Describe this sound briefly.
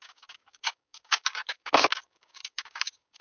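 Rapid small clicks and ticks of screws being undone on the plastic underside of a Lenovo G570 laptop.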